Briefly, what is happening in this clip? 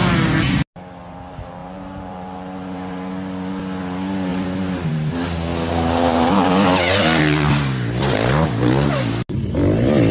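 Dirt bike engines revving up and down over several short clips, the pitch rising and falling as the bikes accelerate and jump.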